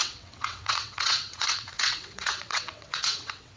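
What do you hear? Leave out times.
A 2x2 speed cube being turned fast by hand.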